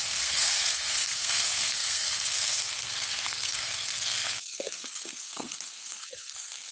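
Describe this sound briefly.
Battered shredded cabbage and carrot sizzling loudly in hot oil in a wok as fritters fry.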